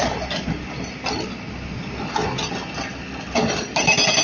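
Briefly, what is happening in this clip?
Hydraulic rock breaker on a Komatsu excavator hammering into quarry rock.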